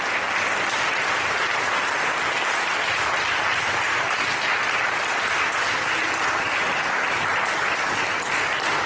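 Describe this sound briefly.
A group of people applauding steadily.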